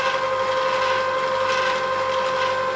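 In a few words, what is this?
juicer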